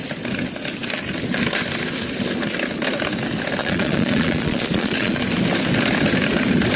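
Mountain bike riding fast down a dirt singletrack: tyres rumbling over the dirt and the bike rattling over bumps, with many quick clicks and knocks and rushing noise on the microphone. It grows louder in the second half.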